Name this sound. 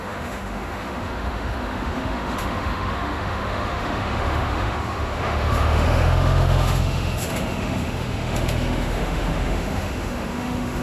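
truck engine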